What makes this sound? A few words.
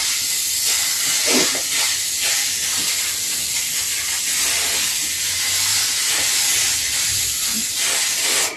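spray paint can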